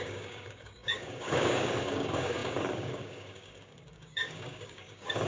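Domestic sewing machine stitching a seam through cotton fabric. It runs in one long burst of about four seconds, then a short second burst near the end, with sharp clicks as it starts up.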